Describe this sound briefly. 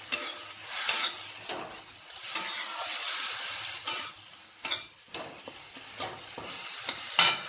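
A flat metal spatula stirring and scraping chopped tomatoes frying in a metal kadai, with sharp clicks and scrapes against the pan at irregular intervals.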